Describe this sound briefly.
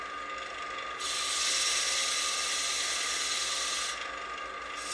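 Wood lathe running with abrasive held against the spinning wooden box, a steady rasping hiss over the machine's steady hum.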